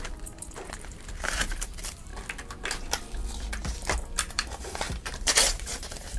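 Paper banknotes rustling and crinkling as a stack of bills is handled and flipped through by hand, with irregular soft clicks and crackles from the clear plastic binder pouch they come out of.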